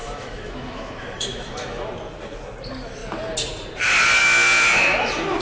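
Basketball bounces on a hardwood gym floor, then about four seconds in a scoreboard horn sounds once for about a second, the loudest sound, ringing through the large gym.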